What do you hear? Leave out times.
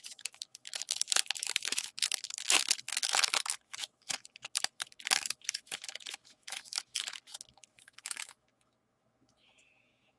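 Foil wrapper of a baseball card pack being torn open and crinkled by hand.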